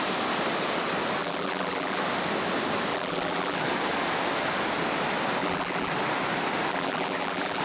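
Small woodland waterfall, a brook spilling down a rocky cascade into a pool: a steady rush of falling water.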